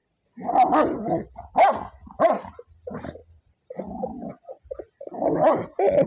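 Two dogs play-fighting, growling and barking in short, rough bursts with brief pauses between them.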